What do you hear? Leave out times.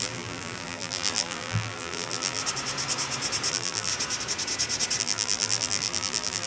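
Coloured pencil scratching on paper as a drawing is shaded in, with a few light taps.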